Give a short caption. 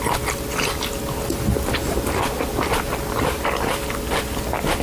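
Close-miked biting and chewing of crisp green apple grapes.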